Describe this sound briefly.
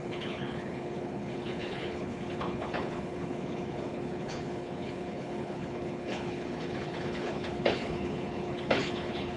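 Freight train of flat wagons hauled by an EF65 electric locomotive rolling slowly past, with a steady hum.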